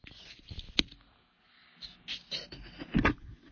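Handling noise: scattered knocks, clicks and scrapes of tools and the camera being moved, with one sharp click about half a second in and a louder knock near the end.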